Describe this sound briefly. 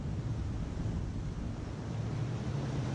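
Gusty wind buffeting the microphone over the wash of surf breaking against the pier.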